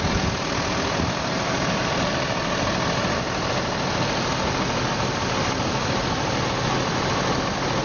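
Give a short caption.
A Cummins six-cylinder diesel bus engine idling steadily.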